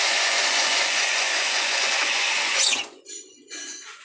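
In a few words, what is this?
power tool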